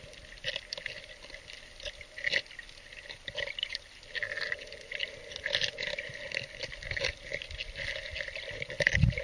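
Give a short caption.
Underwater sound through a camera's waterproof housing: a muffled, steady wash of water noise with a constant scatter of fine clicks and crackles.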